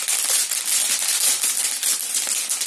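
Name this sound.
plastic bag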